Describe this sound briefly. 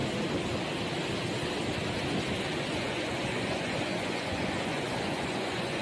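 Loud, steady rush of water from waterfalls pouring into a fast-flowing river.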